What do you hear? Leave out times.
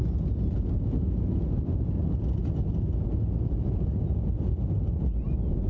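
Jet airliner engines at takeoff thrust, heard inside the cabin over the wing as the plane accelerates down the runway and lifts off: a loud, steady low rumble.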